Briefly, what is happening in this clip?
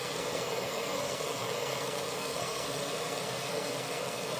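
Handheld gas torch burning with a steady hiss of flame, heating a snowmobile ski-loop rivet to loosen it for removal.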